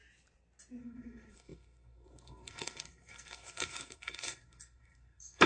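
Kitchen handling noises: crinkling and rustling with scattered light clicks, and one sharp knock about five seconds in.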